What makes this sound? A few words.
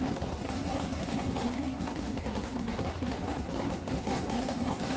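car engine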